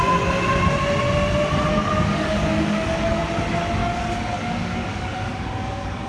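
Sydney Trains M-set (Millennium) electric train accelerating away from the platform: its traction motors give a whine that climbs steadily in pitch over a low rumble, growing fainter as it pulls away.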